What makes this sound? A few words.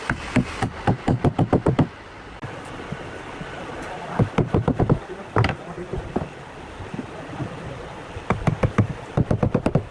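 mallet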